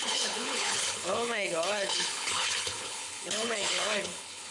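Chicken pieces with chopped tomatoes and green chillies sizzling in hot oil in a non-stick pot while a slotted spatula stirs and turns them.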